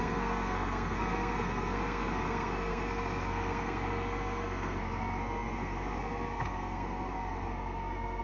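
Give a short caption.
Massey Ferguson 375 tractor's four-cylinder diesel engine running steadily under load while it drives a rotavator through the soil. It grows gradually quieter as the tractor moves away.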